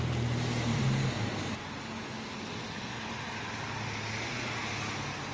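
Low steady mechanical hum with a droning tone. About two seconds in it drops abruptly to a quieter, even background noise.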